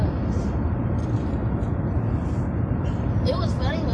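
Steady low road and engine rumble inside a moving car's cabin, with brief snatches of voices right at the start and near the end.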